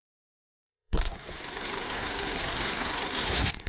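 Silence, then about a second in a sudden loud bang followed by a steady mechanical noise that slowly grows louder, ending in another hit and cutting off abruptly just before the end.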